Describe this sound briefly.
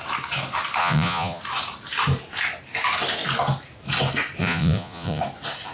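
Staffordshire bull terrier eating cucumber from a stainless steel bowl: irregular wet licking and chewing sounds.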